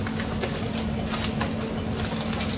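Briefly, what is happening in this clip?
Glassware and packing being handled by hand: light rustling and small clicks.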